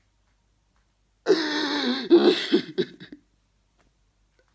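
A man sobbing: a burst of choked, wavering crying that starts about one and a half seconds in and lasts about two seconds.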